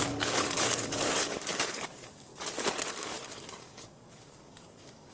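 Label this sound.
plant rustling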